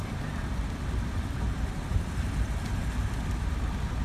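Road and engine noise heard inside a moving car's cabin at highway speed: a steady low rumble.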